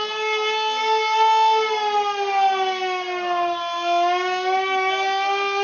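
Air raid siren wailing, its pitch sagging about three and a half seconds in and climbing back. It is the warning to take shelter.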